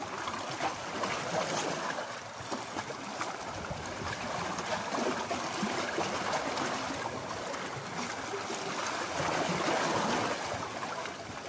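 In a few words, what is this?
sea waves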